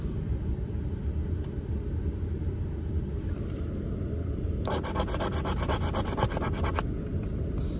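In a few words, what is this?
scratch-off ticket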